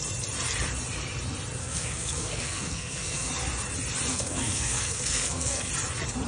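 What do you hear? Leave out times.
Kitchen sink faucet sprayer running steadily, water hissing and splashing into the sink and over wet puppies.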